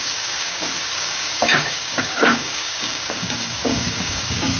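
Chopped onions, green chillies and ginger-garlic paste sizzling in oil in a nonstick pan, stirred and scraped with a wooden spatula while the paste fries off its raw smell. Two louder spatula strokes stand out near the middle over the steady hiss of the frying.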